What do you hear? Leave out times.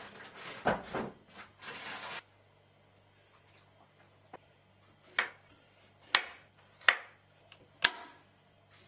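Chef's knife chopping vegetables on a bamboo cutting board.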